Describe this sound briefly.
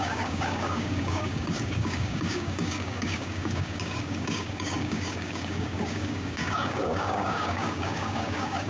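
Metal spatula scraping and clinking rapidly against a metal kadai as a masala paste with yogurt is stirred and fried, the oil sizzling.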